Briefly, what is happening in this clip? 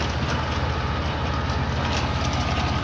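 Tractor engine running steadily under load as it drives the hydraulic arm and comb head of a Viviani umbrella olive harvester, a continuous low drone.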